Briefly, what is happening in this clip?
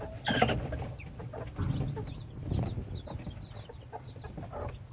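Black Aseel chicken clucking faintly now and then.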